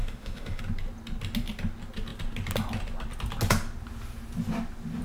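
Typing on a computer keyboard: irregular, fairly faint keystroke clicks.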